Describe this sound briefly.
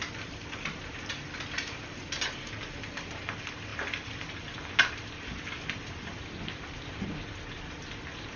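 Egg white sizzling in a hot oiled frying pan on a gas burner: a steady crackle with scattered pops.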